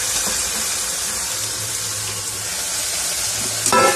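Mutton frying in oil in an open pressure cooker, a steady sizzle as tomatoes, green chillies, mint and coriander are tipped in. A sharp metallic clink near the end.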